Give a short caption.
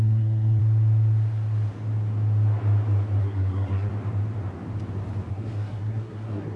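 Ocean surf washing.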